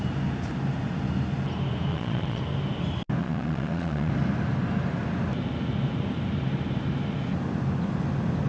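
Steady outdoor ambient noise with a low rumble. The sound cuts out for an instant about two and a half seconds in.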